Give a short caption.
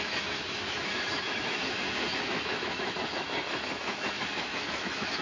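A freight train of hopper cars rolling past close by: steel wheels on rail making a steady, loud running noise laced with a rapid clickety-clack.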